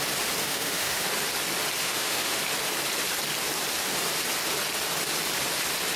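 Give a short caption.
Heavy rain pouring down steadily on trees and foliage, a dense even hiss.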